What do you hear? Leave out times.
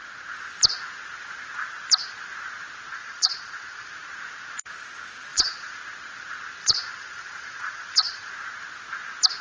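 Red bat (Myotis rufoniger) calls.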